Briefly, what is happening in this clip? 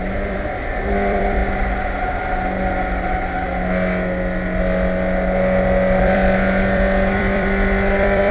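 A Spec Miata race car's 1.8-litre four-cylinder engine, heard from inside the cockpit.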